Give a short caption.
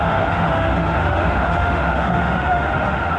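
Diesel tractor engines running steadily.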